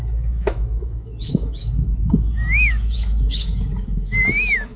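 Birds calling: several short high chirps and two whistled calls that rise and fall, the second a little longer, over a steady low rumble. A few sharp clicks come in the first half.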